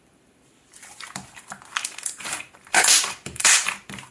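Thick clay-filled slime being stretched and squeezed by hand, giving off sticky crackles and pops, with two louder pops a little past the middle.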